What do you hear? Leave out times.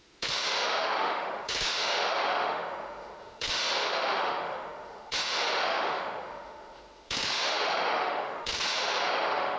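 Gunfire from an FN P90-pattern 5.7×28mm bullpup.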